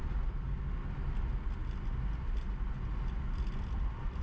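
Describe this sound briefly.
A 2001 Honda Civic VTi's four-cylinder VTEC engine and road noise heard from inside the cabin while driving, a steady rumble.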